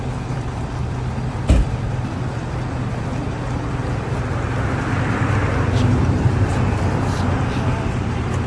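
Steady low hum of an idling car, with one sharp knock about two seconds in.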